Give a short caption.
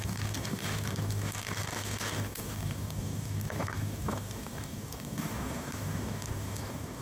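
A plastic bag crinkling in bursts as it is handled and opened, with scattered sharp pops from a crackling wood campfire.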